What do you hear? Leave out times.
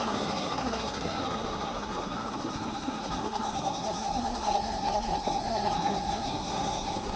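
Electric motors and geared drivetrains of 1/10-scale RC Defender 90 crawlers whining as they drive over concrete pavers.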